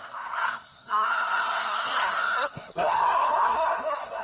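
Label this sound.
scream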